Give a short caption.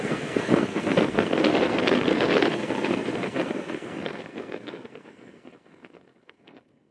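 Ocean surf breaking on a beach, with wind buffeting the microphone.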